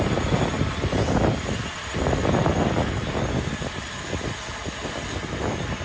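Gusty wind rumbling on the microphone, over the hum of an eight-rotor hydrogen fuel-cell drone hovering overhead. The rumble swells and dips unevenly, easing a little about one and a half seconds in.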